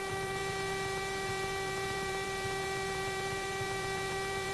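Steady electrical hum with a whine of evenly spaced overtones on the Cessna 172's intercom audio, with the engine idling faintly underneath.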